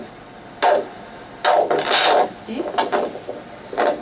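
Handheld vascular Doppler ultrasound giving the ankle artery's pulse sounds through its speaker, noisy beats about one a second, as the blood pressure cuff is let down. The beat coming back marks the ankle systolic pressure.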